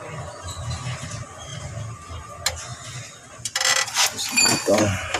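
Metal tools and engine parts clinking and rattling: a single click about two and a half seconds in, then a run of sharp clinks from about four seconds in, the loudest with a short metallic ring.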